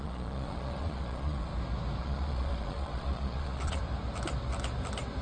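Steady low rumble of a moving vehicle, with four quick light clicks a little past halfway.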